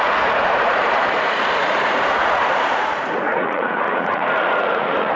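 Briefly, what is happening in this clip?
Loud, steady jet-engine noise from a formation of F/A-18 Hornets flying past.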